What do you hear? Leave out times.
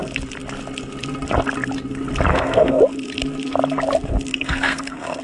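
Muffled water sounds picked up by a camera underwater while swimming over a reef.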